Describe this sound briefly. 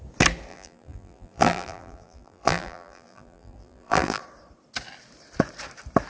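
Axe strikes splitting frozen birch rounds.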